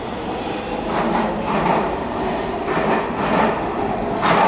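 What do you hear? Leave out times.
Subway train pulling out of an underground station and speeding past.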